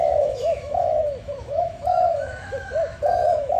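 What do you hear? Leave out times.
Spotted dove cooing: runs of low, rounded coos with short pauses between phrases. Faint chirps of small birds sound higher up now and then.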